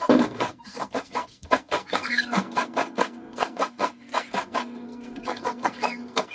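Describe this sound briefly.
Coconut half being scraped against a kudkuran.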